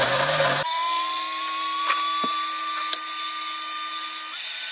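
Electric blender running on carrots, eggs, milk, oil and sugar: a loud, dense grinding churn for about the first second, then a steady motor whine that slowly creeps up in pitch and steps higher near the end.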